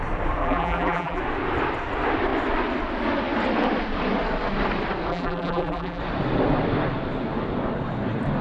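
Aero L-39 Albatros jet trainers flying past, their jet engines making a loud, steady rushing noise.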